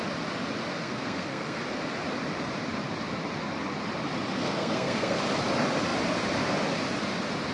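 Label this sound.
ocean waves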